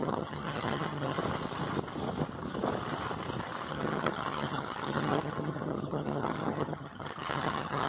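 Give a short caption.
Heavy rain falling on a cobblestone street, a steady, dense hiss of downpour.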